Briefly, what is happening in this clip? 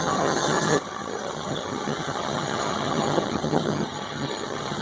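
Indistinct chatter of onlookers over a steady wash of wind and sea noise.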